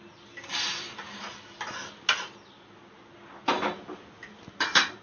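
Stainless-steel plates and bowls clinking and scraping as dry-roasted coriander seeds are cleared from the pan. There is a short scraping rush about half a second in, then several sharp clinks.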